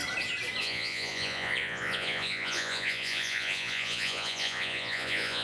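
White-rumped shamas (murai batu) singing over one another: a dense run of rapid chirps and quick rising and falling whistles, with one steady high note held for about two seconds near the start.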